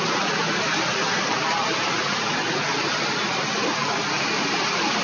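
Steady background hiss with a low, even hum underneath; no clear animal call or sudden sound.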